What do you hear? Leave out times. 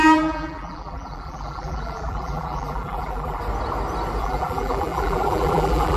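Indian Railways passenger express train approaching at speed.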